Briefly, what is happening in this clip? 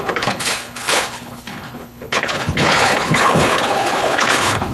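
HP OfficeJet Pro 8139e inkjet printer going through its preparation cycle and printing the printhead alignment page: bursts of motor whirring, clicks and clatter from the paper feed and carriage, with two short whines.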